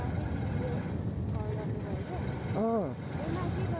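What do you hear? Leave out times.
Motorcycle riding along at a steady pace, its engine and road noise mixed with wind rushing over the microphone.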